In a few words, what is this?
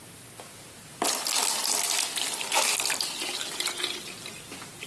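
pouring water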